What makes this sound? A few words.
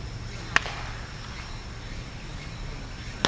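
baseball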